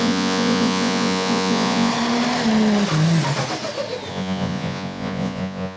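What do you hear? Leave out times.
Turbocharged diesel engine of an International Pro Stock pulling tractor at full power dragging a sled, with a high turbo whine climbing beside the engine note.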